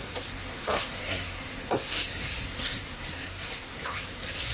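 A red-handled kitchen utensil mashing and stirring a soft, moist mix of boiled cauliflower and minced chicken in a plate: wet squishing and scraping, with three louder strokes about a second apart near the start and lighter ticks after.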